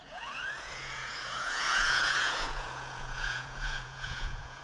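Electric motor of an MJX Hyper Go 1/14-scale 4WD RC truck whining up in pitch as the truck accelerates, loudest about two seconds in, then holding a high wavering whine that fades over the last couple of seconds as it drives on.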